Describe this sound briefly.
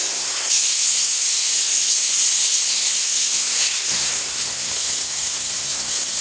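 Compressed air hissing steadily out of a semi-truck tire through its valve stem with the valve core pulled, deflating the tire so it can be taken off the rim.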